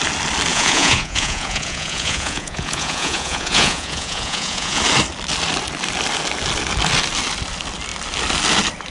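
Clear plastic zip-lock bag crinkling as it is handled with a handful of lead air-rifle slugs and silicone inside, to coat the slugs, with a few sharper crackles about 3.5, 4.5 and 8.5 seconds in.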